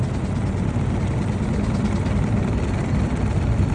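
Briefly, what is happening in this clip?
1903 Cadillac's single-cylinder engine running steadily as the open car drives along, with road and traffic noise mixed in.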